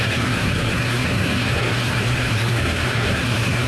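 A steady low mechanical hum with an even background hiss, unchanging throughout, as from a motor or fan running.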